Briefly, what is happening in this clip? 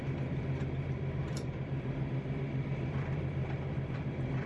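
Diesel engine idling steadily, a deep even drone.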